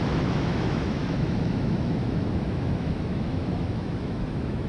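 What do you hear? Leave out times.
Ocean surf washing onto a beach in a steady rush, with wind blowing on the microphone.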